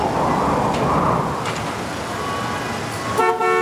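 City traffic noise, swelling and easing, then a car horn toot near the end.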